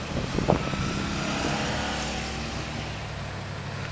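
A steady low engine drone, with some handling or footstep noise in the first second.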